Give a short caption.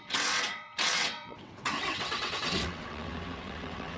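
Scattered metal clinks, taps and knocks from fitting stainless exhaust pipe sections and tightening their clamps with hand tools.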